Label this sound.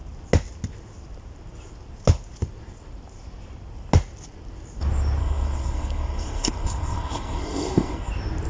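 knock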